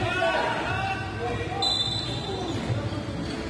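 Basketball game on a hardwood gym court: a ball bouncing and players' voices echoing in a large hall, with a brief high-pitched squeal about one and a half seconds in.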